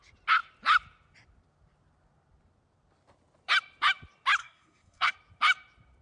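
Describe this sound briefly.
A small dog barking at goats to herd them: sharp, high-pitched barks in three quick bursts.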